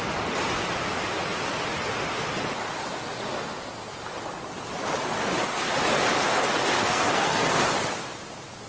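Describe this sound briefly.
Sea surf breaking and washing up a sandy beach, with wind. The sound swells and ebbs with the waves.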